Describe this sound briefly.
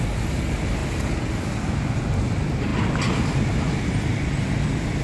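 Steady low outdoor rumble with no speech.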